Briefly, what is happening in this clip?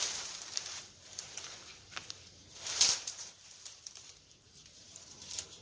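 A machete hacking through brush, with leafy branches rustling and crackling as they are cut and pulled.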